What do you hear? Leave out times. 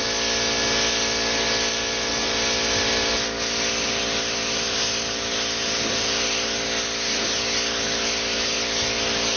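Gravity-feed paint spray gun hissing as it sprays clear coat.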